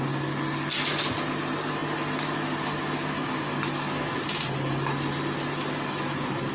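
A small knife slicing a raw eggplant into rounds over a steel bowl of water, heard as scattered soft clicks and taps as the blade cuts through and the slices drop in, over a steady low hum.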